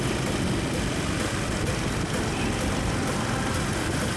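Steady engine and road noise of a moving vehicle: an even low rumble with no breaks.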